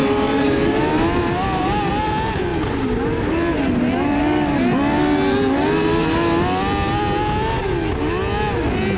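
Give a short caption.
Small dirt-track race car's engine heard from on board, revving up and down sharply through the corners lap after lap.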